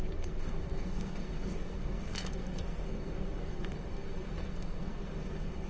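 Reformed gym chalk chunks crumbling and crunching as they are squeezed by hand, with a few short crisp crackles, the sharpest a small cluster near the middle. A steady low background hum runs under it throughout and is louder than the chalk.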